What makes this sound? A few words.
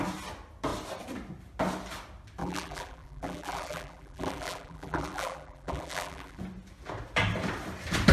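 filling knife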